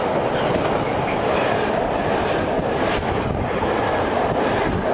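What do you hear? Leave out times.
Container freight train's wagons passing close by at speed: a steady rumble and clatter of wheels on the rails, with occasional high squeals.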